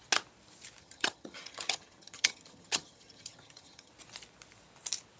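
Glossy Panini Select basketball cards being slid off a hand-held stack one at a time, each card giving a short, sharp snap. There are about eight snaps at an uneven pace, with a pause of over a second before the last two.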